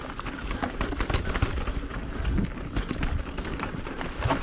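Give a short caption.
Vehicle driving over rough ground: a steady low engine drone under constant rumbling, with frequent knocks and rattles.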